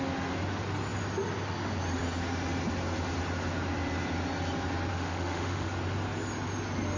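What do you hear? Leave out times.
Huina 1580 RC excavator's electric gear motors whining as the boom, arm and bucket move. Several steady whines of different pitch start, stop and shift as the separate motors switch on and off.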